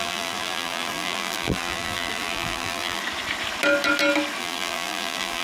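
Three quick metallic clinks about three and a half seconds in, each leaving a short ringing tone: a small spice cup knocking against the rim of a metal cooking pot while spice is shaken onto the lamb. A steady hiss sits underneath, with one dull knock about one and a half seconds in.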